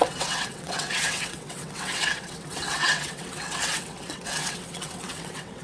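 Seasoned raw potato wedges being tossed by hand in a glazed baking dish: irregular bursts of wedges clacking against each other and the dish, with soft rustling, dying away near the end.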